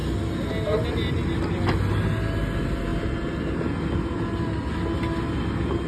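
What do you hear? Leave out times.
JCB 3DX backhoe loader's diesel engine running steadily while its rear bucket digs soil, with a steady hum and a few short sharp knocks.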